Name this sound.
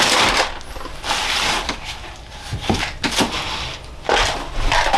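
wood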